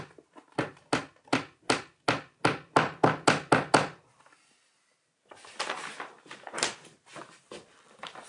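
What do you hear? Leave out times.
Plastic vapour barrier sheeting rustling and crinkling as it is handled and pressed against the roof framing.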